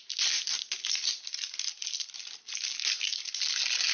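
Loud, close crinkling and crackling of a plastic tub of cloud slime being handled and opened, in several stronger bursts.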